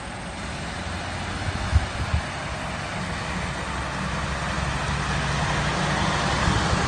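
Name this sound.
fire truck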